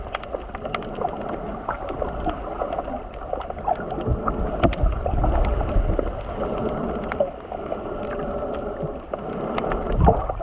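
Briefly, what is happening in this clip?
Muffled sloshing and gurgling of seawater moving around a camera in the sea, rising and falling in uneven swells.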